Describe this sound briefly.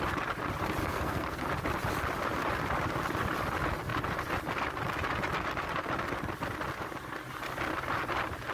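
Speedboat running fast over open water: a loud, steady rush of wind buffeting the phone microphone and water hissing off the hull, easing briefly now and then.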